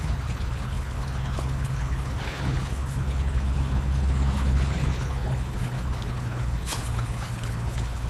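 A steady low hum over the sound of running water, swelling a little midway, with one sharp click about six and a half seconds in.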